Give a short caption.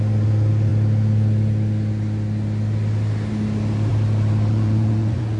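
Cabin drone of a twin-engine propeller plane in flight: a loud, steady low hum.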